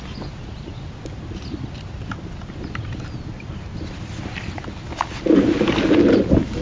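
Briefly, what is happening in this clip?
Outdoor lakeside ambience.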